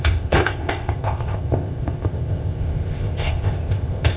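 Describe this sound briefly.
Scattered light clicks and small metallic clinks of hands working wiring connectors and small metal parts in a snowmobile engine bay.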